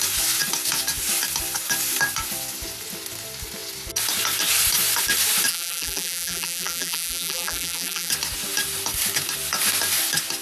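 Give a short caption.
Prawns sizzling in hot oil in a wok while a metal spatula stirs and scrapes them, with frequent sharp clicks of the spatula against the wok.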